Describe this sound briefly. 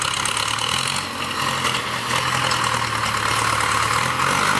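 Ford 6610 tractor's four-cylinder diesel engine running steadily as the grab loader drives and works its hydraulic grab, the engine pitch rising and falling several times with the load.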